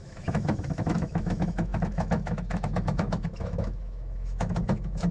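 Boat engine running steadily under a rapid, irregular run of knocks and slaps, which pauses about three and a half seconds in and then picks up again.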